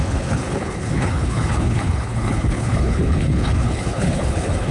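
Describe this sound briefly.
Wind buffeting the microphone, with the outboard motor of a passing motorboat running in the distance.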